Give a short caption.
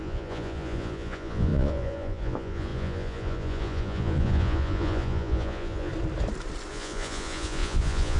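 Wind buffeting the microphone over the rumble of mountain-bike tyres rolling on a rough dirt trail, with scattered knocks and rattles from the bike.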